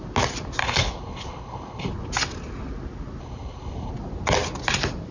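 Tarot cards being handled and swapped: a few sharp clicks and light taps of card stock, the loudest a little after the start and again about four and a half seconds in.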